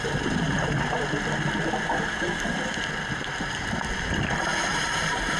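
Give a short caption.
Underwater sound of a scuba diver breathing through a regulator.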